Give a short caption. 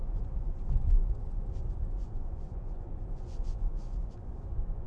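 Road and tyre noise heard inside the cabin of a Fisker Ocean electric SUV driving at about 40 mph.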